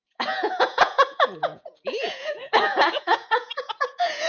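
A woman laughing in repeated bursts, starting about half a second in.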